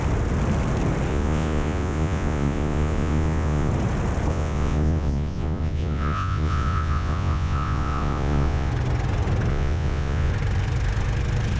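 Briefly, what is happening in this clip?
Racing kart engine running hard at speed, recorded onboard the kart.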